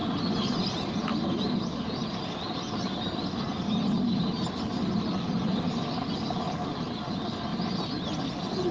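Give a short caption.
Steady outdoor background noise: a low rumble that swells and fades gently under an even hiss, with no distinct bird call standing out.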